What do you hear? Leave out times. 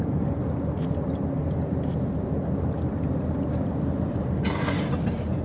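Steady wind noise on the microphone and water rushing past the hull of a sailboat under way.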